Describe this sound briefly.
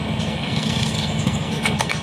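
Hand tools and metal engine parts clicking and tapping in quick bursts of several strokes at a time, over a steady low hum.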